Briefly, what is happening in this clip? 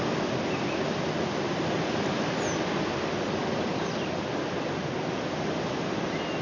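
Caribbean surf breaking on rocks and shore below, a steady wash of noise.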